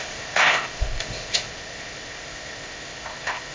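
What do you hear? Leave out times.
A few sharp clicks and taps from a steel tape measure being handled against thin sheet-metal flue pipe.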